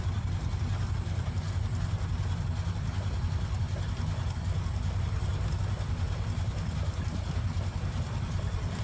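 1925 Ford Model T's four-cylinder side-valve engine running as the car drives along, heard from the driver's seat as a steady low rumble.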